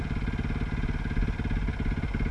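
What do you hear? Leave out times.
Dirt bike engine idling steadily.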